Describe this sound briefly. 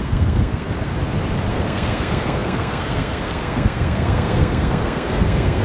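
Hurricane-force wind buffeting the microphone over the rushing wash of Lake Erie storm-surge waves flooding the shore.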